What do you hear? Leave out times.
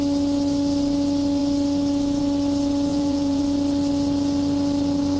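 Air-blast mist sprayer's blower fan and engine running at a constant speed while spraying pesticide over rice, a loud, steady hum with a hiss above it.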